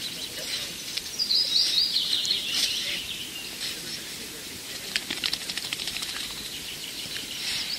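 A small songbird singing: a quick, high trill of repeated notes about one and a half seconds in, and again near the end, with a few faint ticks between.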